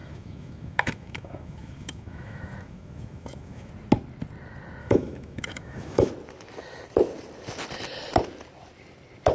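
Ka-Bar BK7 knife's tip being driven into a split log in a tip-strength test: a series of sharp woody knocks, about one a second, stopping near the end.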